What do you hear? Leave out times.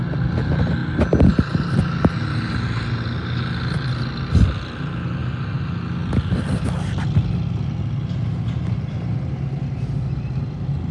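Recycling truck's engine running steadily, a low hum.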